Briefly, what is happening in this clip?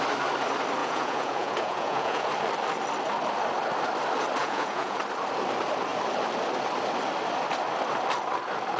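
Bamboo train (norry) running along the rails, driven by its small engine: a steady engine drone mixed with rattling from the bamboo platform and wheels and with rushing air, and an occasional click.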